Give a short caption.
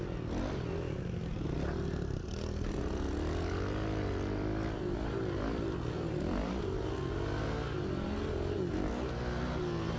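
Kawasaki KLX 110 pit bike's small four-stroke single-cylinder engine being ridden hard, its revs rising and falling over and over as the throttle is opened and closed.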